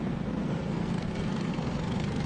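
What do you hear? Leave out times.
Briggs & Stratton LO206 single-cylinder four-stroke kart engines running steadily in a tight pack, heard from onboard one kart, with no big changes in revs.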